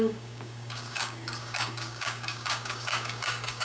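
Small plastic toy's button clicking repeatedly: short, sharp clicks, irregular, about two or three a second. The button is pressed in quick clicks rather than held down, so the toy soldier does not spin.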